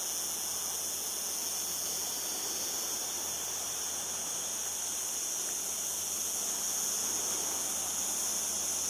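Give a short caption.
Cicadas singing in a steady, high-pitched chorus over the continuous wash of sea surf.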